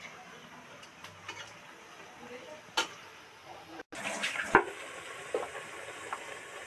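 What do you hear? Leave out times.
Spinach pakoras deep-frying in plenty of hot oil: a steady sizzle of bubbling oil, with scattered sharp clicks.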